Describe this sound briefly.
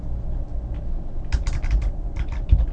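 Typing on a computer keyboard: irregular key clicks and taps.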